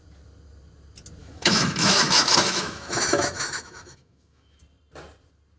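Starter motor cranking a Maruti Omni van's engine for about two and a half seconds, with a short break partway, and the engine does not catch. It is a no-start that the mechanic puts down to rat-chewed wiring. A few faint clicks follow.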